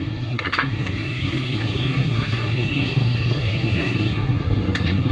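A motor vehicle's engine rumbles steadily and grows louder. Two short light clicks, about half a second in and near the end, come from a metal spoon knocking against a clay mortar.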